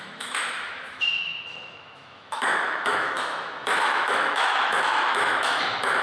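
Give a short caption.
Table tennis rallies.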